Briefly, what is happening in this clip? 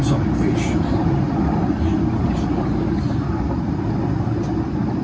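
Steady low rumble and rushing of bubbles streaming past a submarine ride's porthole as it dives, heard inside the cabin.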